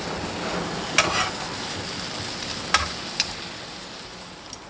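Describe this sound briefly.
Marinated ribs sizzling in a hot pan, with a couple of sharp knocks as they are turned.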